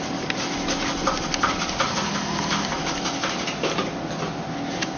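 Baking soda and yeast being shaken in a small plastic bottle: faint, irregular light ticks and rattles.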